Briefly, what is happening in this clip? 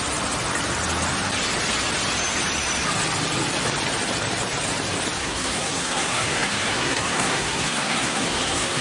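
Heavy rain falling in a steady hiss on a city street, with passing traffic: tyres swishing through water on the wet road and engines running underneath.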